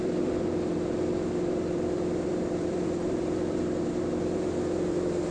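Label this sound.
motorboat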